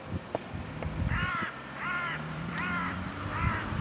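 A crow cawing four times, each caw short and about a second apart, over a low background rumble.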